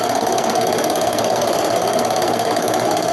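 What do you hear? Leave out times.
Film projector running: the steady, even clatter of its mechanism pulling the film through.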